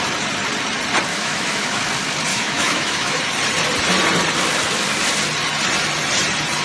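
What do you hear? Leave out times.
Automatic ice cube packing line running, a multihead weigher feeding a vertical bagging machine: a steady mechanical din with a low hum and ice cubes pouring and clattering.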